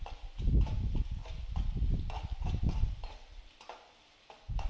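A spatula clacking and scraping against an aluminium kadai as onions and tomatoes are stirred: a string of irregular knocks, with low thumps in the first three seconds or so.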